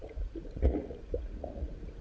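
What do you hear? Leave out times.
Underwater water noise heard through a camera housing as a diver swims.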